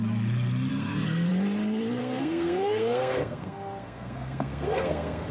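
Lamborghini Aventador SV's V12 accelerating away: the engine note climbs steeply for about two seconds and ends in a sharp exhaust crack about three seconds in. The revs drop, rise again briefly into a second crack, then settle to a steady lower note.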